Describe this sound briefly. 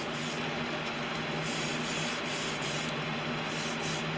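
Iwata airbrush spraying pearl silver paint: a steady hiss of air.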